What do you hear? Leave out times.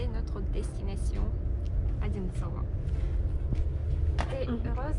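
Steady low rumble of an electric commuter train running, heard inside the passenger carriage, with quiet voices over it.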